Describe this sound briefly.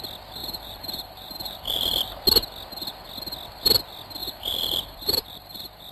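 Insect chirping.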